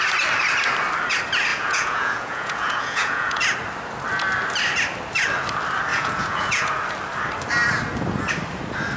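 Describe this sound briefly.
A large flock of crows cawing, many birds calling over one another without a break.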